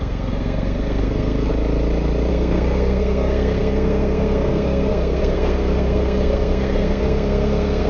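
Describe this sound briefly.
Honda CRF300 Rally's single-cylinder engine running at a steady, light throttle while the motorcycle rides along a dirt road, over a steady low rumble.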